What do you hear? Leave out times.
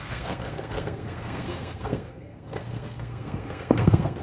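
Cardboard shipping box handled on a wooden table: picked up, turned over and slid about, with scraping and rustling of cardboard.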